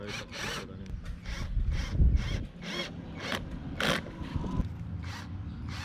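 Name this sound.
cordless drill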